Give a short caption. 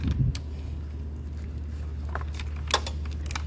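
Handling noise from an e-bike battery pack being taken apart: scattered clicks and rattles of wire connectors and the plastic case as the sealed lead-acid battery blocks are worked loose.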